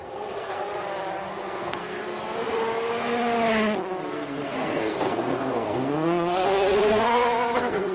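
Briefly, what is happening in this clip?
Volkswagen Polo R WRC rally car's turbocharged 1.6-litre four-cylinder engine at high revs, sliding through a gravel corner with loose gravel spraying from the tyres.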